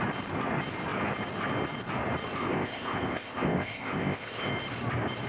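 Small amusement-ride train of open cars rolling past on its rails, wheels clattering over the track joints.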